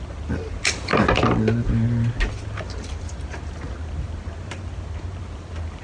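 Hand pruning shears snipping pomegranate branches: a sharp snip a little under a second in, followed by a quick flurry of clicks and rustling twigs, then faint scattered clicks and another snip near the end.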